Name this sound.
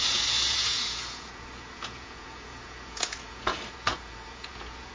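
electric screwdriver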